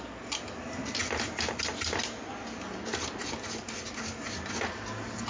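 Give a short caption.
Hand tools and small parts being handled during a wiring repair.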